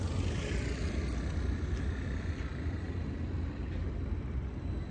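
Steady outdoor background noise: a continuous low rumble with a fainter hiss above it, like distant traffic and wind on an open waterfront.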